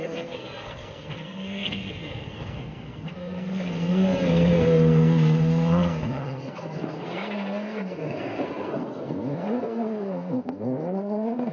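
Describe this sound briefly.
Gravel rally cars at full stage speed, engines revving hard and dropping through quick gear changes, with gravel and dust hissing from the tyres.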